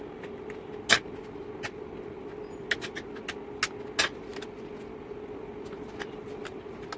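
Small hard plastic clicks and taps from handling a Redragon K596 mechanical keyboard and its keycaps and switches. There are about a dozen, irregularly spaced, the sharpest about a second in and a quick cluster around two and a half seconds in, over a steady low hum.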